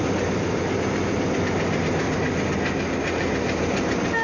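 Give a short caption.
Indian Railways diesel locomotive's engine running steadily, heard from inside the cab.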